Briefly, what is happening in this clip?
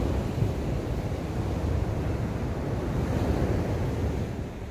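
Sea waves breaking and washing up the beach.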